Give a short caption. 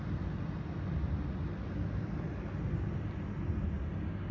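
Steady low running hum of a jewelry laser welding machine's cooling equipment, its fans and water chiller.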